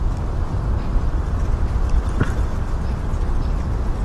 two trees, piramida - spring breeze